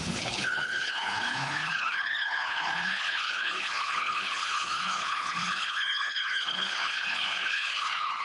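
2009 Infiniti G37's 3.7-litre V6 revving up hard, then its rear tyres squealing continuously through donuts, a wavering high screech over an engine note that rises and falls in short steps.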